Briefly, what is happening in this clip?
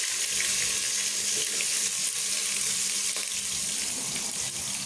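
Sliced onions sizzling in hot oil in an aluminium pot. The sizzle starts suddenly as they hit the oil and eases off a little as they fry.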